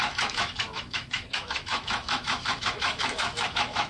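Raw eggs being whisked by hand in a bowl: a quick, steady clicking of the utensil against the bowl, about seven strokes a second.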